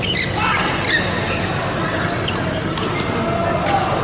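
Badminton rally in a large hall: sharp racket hits on the shuttlecock, bunched in the first second or so with a few more later, and shoes squeaking on the court floor.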